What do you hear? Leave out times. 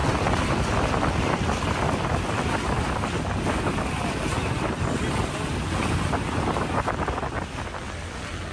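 Steady wind noise on the microphone, mixed with water rushing past the hull of a catamaran moving through the water.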